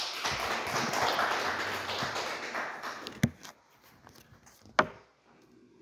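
Audience applause for about three seconds, dying away, followed by two sharp knocks a second and a half apart.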